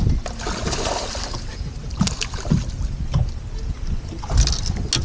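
Water lapping and knocking against a fishing boat's hull, with a quick run of splashing about four and a half seconds in as a hooked fish is brought to the side of the boat.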